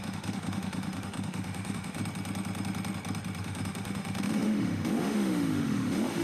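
A 2002 Ducati 748's 90-degree V-twin running loudly through Termignoni exhausts, idling steadily and then revved several quick times from about four seconds in, the pitch rising and falling with each blip.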